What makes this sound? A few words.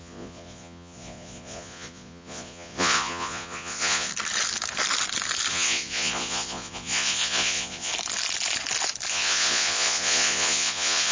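plastic bag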